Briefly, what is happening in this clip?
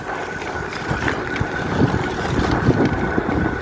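Electric mountain bike with a hub motor riding along a wet gravel trail: tyre noise and wind on the microphone, with a faint steady high whine from the hub motor.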